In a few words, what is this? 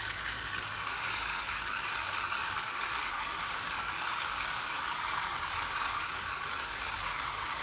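hand spreader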